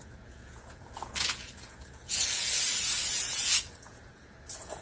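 Aerosol can of brake parts cleaner sprayed in one steady hissing burst lasting about a second and a half, starting about two seconds in.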